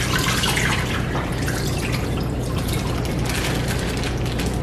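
Marinade liquid pouring and dripping from a plastic zip-top bag into an Instant Pot's stainless steel inner pot.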